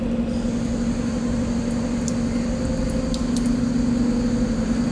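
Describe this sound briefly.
Toyota Camry Hybrid's ABS brake booster pump motor running with a steady hum, pushing fluid and air out of an open rear brake bleeder during a brake bleed.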